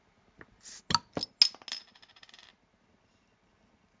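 A small metal object dropped onto a hard surface: a few sharp clinks about a second in, then a high ringing rattle as it settles and stops near three seconds in.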